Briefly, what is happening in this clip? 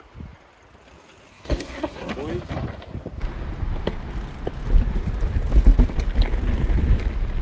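Orange P7 steel hardtail mountain bike rattling and clattering over a rough dirt forest trail, with heavy low rumble from riding speed and many sharp knocks from roots and bumps.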